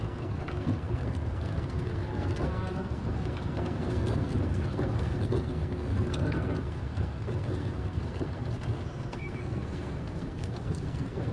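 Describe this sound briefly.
City street ambience.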